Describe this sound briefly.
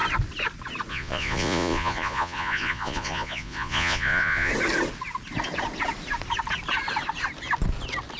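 Cornish cross meat chickens clucking and peeping continuously inside a chicken tractor while the wooden pen is dragged over grass, with a few sharp knocks from the frame.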